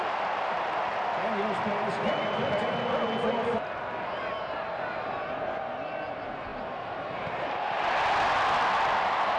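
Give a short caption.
Football stadium crowd.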